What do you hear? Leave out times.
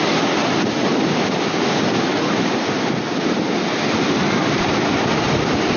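Surf breaking and washing up a sandy beach, with wind buffeting the microphone in low rumbling gusts.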